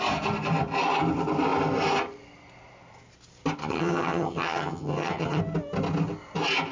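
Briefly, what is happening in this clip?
A screwdriver tip scraping around the inside lip of a new stainless steel sink drain strainer, clearing off excess plumber's putty.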